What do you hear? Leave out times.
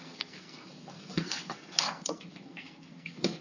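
Sheets of paper rustling, shuffling and being handled on a meeting table, in uneven bursts with small knocks and bumps.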